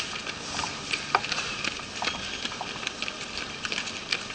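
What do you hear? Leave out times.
Running footsteps of several runners on wet asphalt, irregular overlapping footfalls that come close as they cross the finish line.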